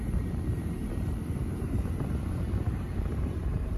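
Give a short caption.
Motorcycles riding along a road: steady engine and road rumble, with wind buffeting the microphone.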